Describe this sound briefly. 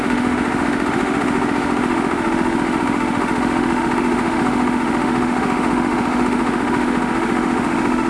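Yanmar TF155 single-cylinder diesel engine running steadily as it belt-drives a Puma 10 HP three-cylinder piston air compressor on a test run.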